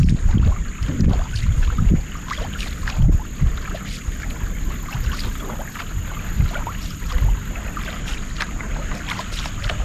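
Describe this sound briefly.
Canoe paddle strokes: the blade dipping and pulling through calm water, with water dripping and splashing off it and the hull's wake hissing along the sides.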